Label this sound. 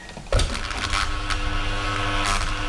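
electric motor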